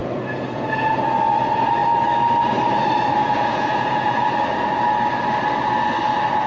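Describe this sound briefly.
Freight train of tank wagons running on the rails and fading away into the distance.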